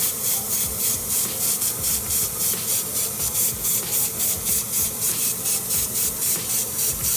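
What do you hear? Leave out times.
Airbrush spraying semi-gloss clear coat onto small plastic model parts: a steady hiss of air and paint that pulses rapidly and evenly, with a low hum under it.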